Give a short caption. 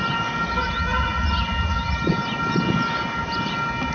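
KiwiRail DL-class diesel locomotive approaching slowly with its freight train, the engine rumbling under a steady high whine. Birds chirp over it.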